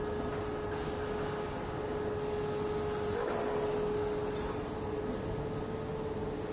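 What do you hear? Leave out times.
Steady machinery hum of a steel rod mill's furnace shop.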